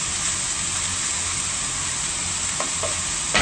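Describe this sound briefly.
Food sizzling steadily in a frying pan on medium heat while it is stirred with a spoon, with small scrapes against the pan.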